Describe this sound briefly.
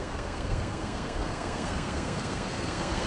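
Wind blowing through the forest trees, a steady rushing noise, with low gusts buffeting the microphone.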